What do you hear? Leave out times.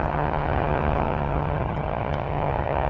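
Jet airliner engines running, a loud, steady rumble.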